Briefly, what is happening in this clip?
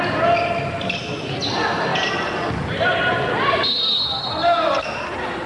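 A basketball being dribbled on a hardwood gym floor, mixed with shouts and chatter from players and spectators.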